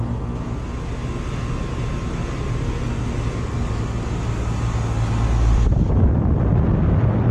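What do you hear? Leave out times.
A 2014 Grand Aire central air conditioner's outdoor condenser unit running, its compressor and fan giving a steady hum.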